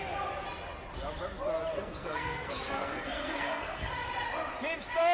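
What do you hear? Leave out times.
Basketball game in a gymnasium: a ball dribbling on the hardwood court amid many spectators' voices echoing in the hall.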